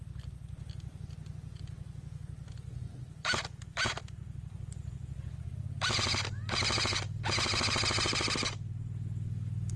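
Airsoft gun firing at night: two single shots about half a second apart, then three rapid full-auto bursts, the last one longest. A steady low hum sits underneath throughout.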